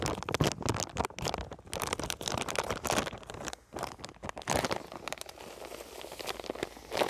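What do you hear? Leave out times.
A plastic bag of dry groundbait crinkling as it is handled and tipped into a bucket, with dense irregular rustling and crackling of the bag and of the bait being worked by hand. The dry groundbait is going in to stiffen a feeder bait mix that has turned too wet and muddy.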